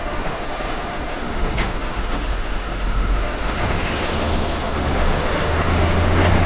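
Delivery truck engine running in the street, a steady low hum that sets in about four seconds in, over general street noise.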